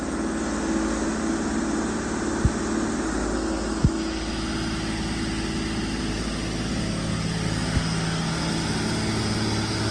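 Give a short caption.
Case 125B tracked excavator's diesel engine running steadily as it digs sandy gravel.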